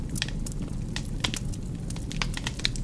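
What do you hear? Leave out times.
Wood fire burning in a fireplace: irregular crackles and pops from the burning logs over a steady low rumble of the flames.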